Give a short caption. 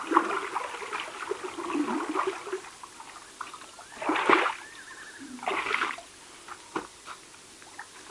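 Hippopotamus wading out of shallow water, splashing and sloshing.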